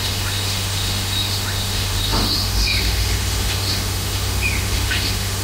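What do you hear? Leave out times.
A chorus of many songbirds chirping and singing over one another in all voices, with a faint steady low hum underneath.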